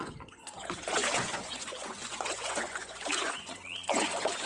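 Large stingray thrashing at the surface beside a wooden boat, water splashing irregularly against the hull, loudest near the end.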